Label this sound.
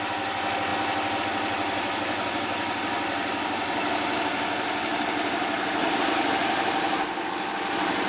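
diesel locomotive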